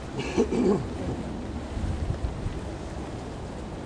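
Steady wind rumble on the microphone, with one brief sound about half a second in.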